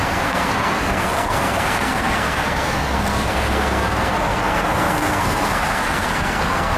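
Steady rumble of street traffic mixed with wind on the microphone.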